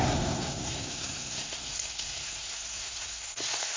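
Chicken and asparagus sizzling in a non-stick frying pan, a steady frying hiss with one sharp tick about two seconds in.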